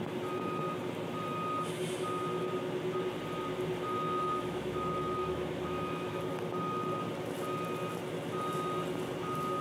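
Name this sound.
backup alarm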